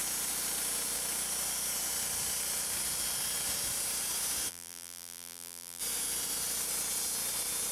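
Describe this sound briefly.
Homemade band sawmill with a 15-horsepower petrol engine running steadily under load, its fresh band blade sawing a cut half a metre wide through a log.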